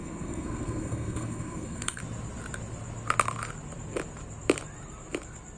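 Multani mitti (Fuller's earth clay) being bitten and chewed close to the microphone: a string of sharp, dry crunches, most tightly bunched a little past halfway, over a steady background hum.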